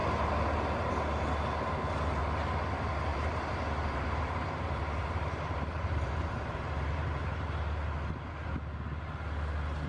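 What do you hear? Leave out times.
Alsthom diesel-electric locomotive number 4207 running slowly on yard track.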